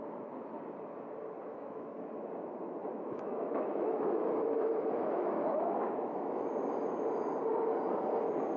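New York City subway train running, heard from inside the car: a steady rumble of wheels and motors that grows louder about three and a half seconds in as the train picks up speed into the tunnel. A couple of sharp knocks come just before the rise, and faint thin high whines come and go near the end.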